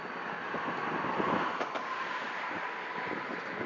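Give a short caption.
Freight train rolling through a rail yard.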